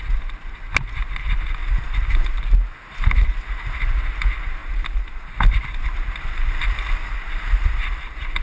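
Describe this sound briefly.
Riding noise from a mountain bike descending fast on a gravel trail: wind buffeting the camera microphone and tyres hissing over the gravel. A few sharp knocks come through as the bike jolts over bumps.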